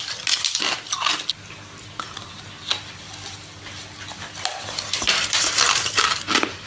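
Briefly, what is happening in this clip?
Close-miked ASMR of people biting into and crunching ice, a dense run of sharp cracks and crunches with chewing.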